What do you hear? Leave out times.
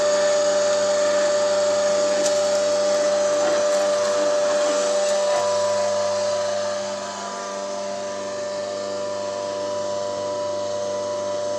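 Electric YMC household screw oil press running steadily with a motor hum and whirr, left running on after the almonds have all been fed through so the last oil drains out.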